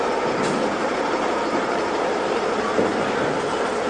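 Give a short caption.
Railway turntable turning with a steam locomotive standing on it: a steady, even mechanical rumble and hiss with no breaks.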